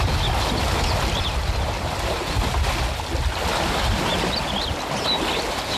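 Water sloshing and splashing around an African elephant wading and swimming through a waterhole, over a low rumble, with small birds chirping now and then.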